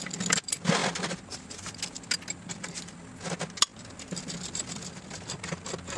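A metal wrench clinking and clicking against bolts and frame hardware at the rear of a motorcycle, in irregular bursts, with one sharp knock about three and a half seconds in.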